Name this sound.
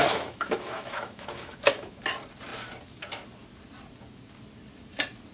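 sewing machine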